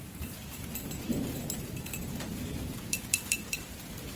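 Thunder rumbling low, swelling about a second in and fading, over light rain. Near the end come a few short, high, ringing clinks.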